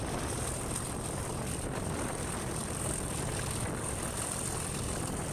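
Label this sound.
diesel locomotive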